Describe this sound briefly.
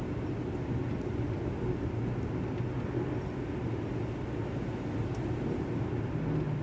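Steady road and engine noise inside a moving car's cabin.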